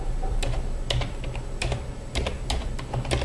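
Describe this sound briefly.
Typing on a computer keyboard: an irregular run of keystroke clicks as an email address is entered, over a steady low hum.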